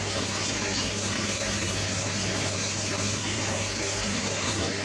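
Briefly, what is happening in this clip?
Steady rush of water in an aquarium, with the low, even hum of a filter or pump motor running.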